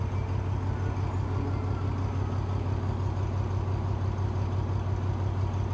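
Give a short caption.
Diesel-electric locomotive engine idling with a steady, deep, even throb.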